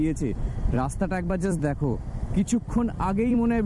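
A person talking over the steady road and wind noise of a Bajaj Dominar 400 motorcycle riding on a wet highway. A bus passes close alongside near the end.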